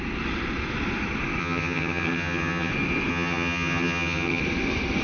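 Freight train hauled by a class 187 electric locomotive running past with an intermodal container train, a steady rumble of rolling wheels with a high steady whine on top, slowly growing louder as it approaches.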